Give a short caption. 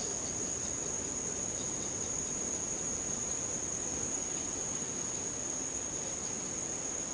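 A steady, high-pitched insect chorus that holds two shrill tones without a break.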